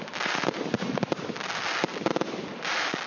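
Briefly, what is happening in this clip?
A 100-shot consumer fireworks cake with 30 and 25 mm tubes firing in a fast, unbroken run.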